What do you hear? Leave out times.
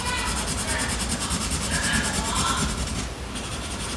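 Felt-tip marker colouring in on sketchbook paper: faint, rapid back-and-forth scribbling strokes.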